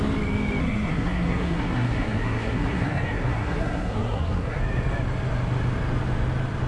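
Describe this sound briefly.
BMW S1000RR's inline-four engine heard from the saddle under way.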